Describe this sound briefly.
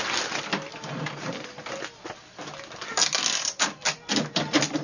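Packing tape being peeled off the plastic casing of a new HP OfficeJet Pro 9015 inkjet printer, with stretches of tearing hiss.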